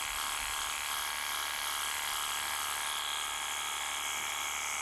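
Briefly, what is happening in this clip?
Ingco 20V cordless pressure washer running steadily, its electric motor and pump giving a steady whine of several tones over the hiss of soapy water spraying from the soap bottle attachment.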